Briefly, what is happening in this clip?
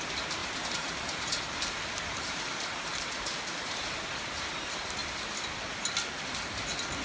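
Heavy rain falling steadily on a garden and a tiled balcony.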